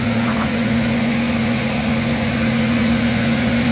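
Hino heavy truck's diesel engine pulling under load as it climbs toward the listener: a steady low rumble with a constant droning hum.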